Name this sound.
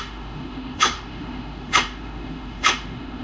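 ticking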